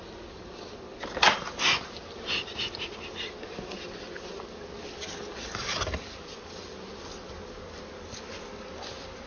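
Honeybees buzzing faintly around an open hive, a steady low hum, with a few short knocks and scrapes about a second in and again about five and a half seconds in.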